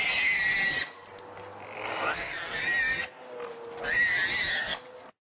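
Three loud, harsh, high-pitched animal squeals, each about a second long, over a faint steady hum.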